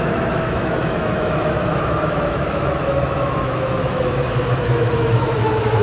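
Sapporo Tozai Line 8000-series rubber-tyred subway car running, heard from inside the car, with the Mitsubishi VVVF inverter and traction motor whine slowly falling in pitch as the train slows. This car's inverter sound has been updated to match that of the 8813 set.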